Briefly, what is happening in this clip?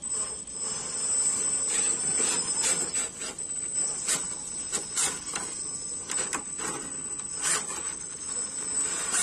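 RC crawler trucks working their way over rocks: the geared electric drivetrain grinding, with tyres and chassis scraping, clicking and knocking against stone in an irregular stream.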